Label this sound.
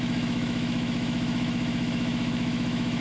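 lift engine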